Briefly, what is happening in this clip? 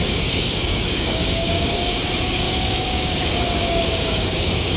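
Steady outdoor shipyard background noise: a continuous high hiss over a low rumble.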